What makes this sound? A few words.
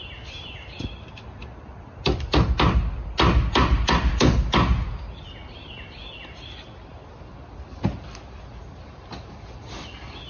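hammer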